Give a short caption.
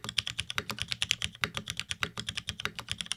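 Continuous fast typing on a NEO80 mechanical keyboard built with a carbon-fibre plate, sandwich mount and no foam, fitted with lubed Cherry MX Black linear switches and GMK keycaps: a dense, even stream of key strikes.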